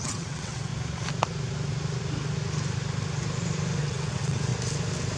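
Steady low engine hum, with one sharp click about one and a half seconds in.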